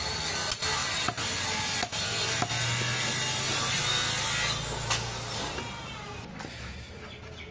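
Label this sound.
knife on chopping block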